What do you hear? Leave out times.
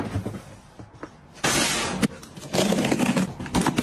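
Close-up handling sounds of household goods being put away: plastic-wrapped packs knocked and rustled into a plastic bin, and wire-mesh and plastic storage drawers slid in and out with scrapes and clicks. The sounds are a quick run of short knocks and clicks mixed with scraping.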